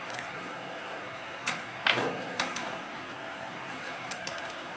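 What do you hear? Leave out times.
Small clicks, taps and scrapes of old guide rings being cut and picked off a fishing rod blank by hand.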